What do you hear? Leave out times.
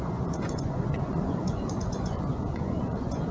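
Light, sharp clicks and ticks, scattered and in a few quick clusters, over a steady low rumble.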